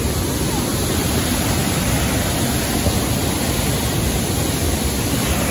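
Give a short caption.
Waterfall rushing, a steady unbroken noise of falling water.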